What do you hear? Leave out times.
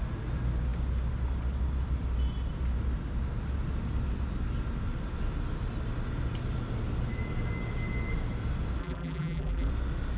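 Steady street traffic noise with a strong low rumble.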